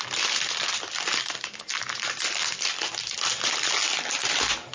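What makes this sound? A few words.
plastic wrapping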